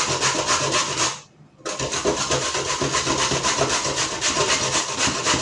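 A carrot being grated on the coarse holes of a stainless-steel box grater: a steady rasping scrape, about three to four strokes a second, with a brief pause about one and a half seconds in.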